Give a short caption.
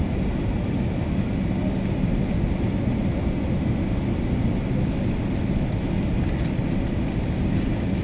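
Steady low rumble of an Airbus A380's engines and airframe heard from inside the passenger cabin while the aircraft taxis, with a faint even hum under it.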